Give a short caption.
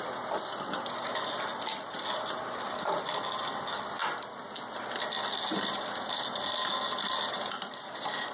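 Light clattering and knocking of hanging plastic chains and toys as a litter of Brittany puppies play in a playpen, with scattered sharp clicks and taps.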